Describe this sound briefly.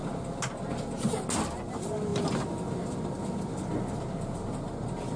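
Cabin of an intercity bus under way: steady engine and road noise.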